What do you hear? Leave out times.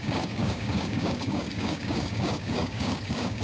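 Stone jaw crusher running under load: rapid, rhythmic pounding of the swinging jaw with the cracking and grinding of rock in the crushing chamber, over the steady hum of the drive.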